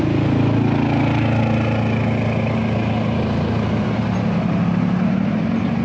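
Diesel autorickshaw engine running steadily at low revs close by, its pitch drifting a little, with motorcycle engines mixed in near the end.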